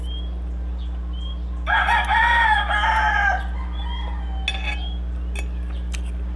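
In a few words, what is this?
rooster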